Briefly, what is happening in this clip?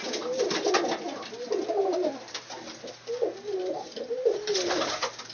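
Budapest highflyer pigeons cooing over and over in a small loft, with many overlapping rising-and-falling coos. Frequent short scratchy noises run through it.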